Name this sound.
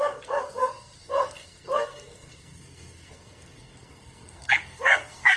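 dog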